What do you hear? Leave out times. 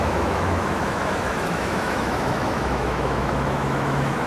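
Steady road traffic noise with a low engine hum that swells and fades a few times as cars pass on the road.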